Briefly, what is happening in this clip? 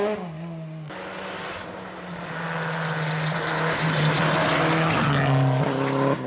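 Rally car engines revving hard through a stage, the pitch climbing under acceleration and dropping at each gear change and lift-off, over several passes joined by abrupt edits.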